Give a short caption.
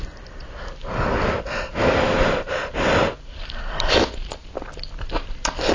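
A person eating spicy instant noodles close to the microphone: slurping noodles and chewing, with many irregular sharp mouth and bite sounds.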